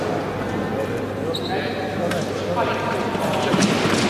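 Indistinct voices and footfalls on the fencing piste, echoing in a large sports hall, with a few short sharp clicks.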